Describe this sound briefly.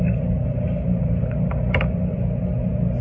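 Steady low mechanical hum of laundromat washing machines and dryers running.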